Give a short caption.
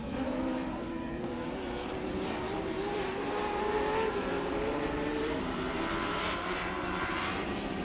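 A pack of dwarf race cars with motorcycle engines lapping a dirt oval at race speed. Several engines overlap, their pitch wavering as they rev up and lift off through the turns.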